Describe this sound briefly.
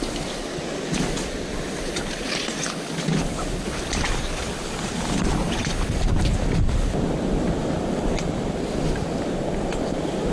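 Footsteps and trekking-pole taps on a dirt and gravel trail, with wind buffeting the microphone.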